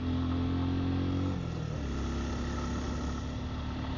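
Suzuki Gixxer SF motorcycle's single-cylinder engine running under way. Its note drops in pitch about a second in, then holds steady.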